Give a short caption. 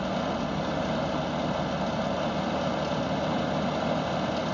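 2007 Ditch Witch XT1600 crawler loader's engine running steadily.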